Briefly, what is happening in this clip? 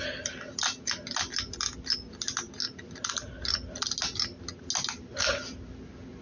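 Hard plastic Burger King Shrek candy caddy toys being handled on a wooden table: scattered clicks, snaps and knocks of plastic parts.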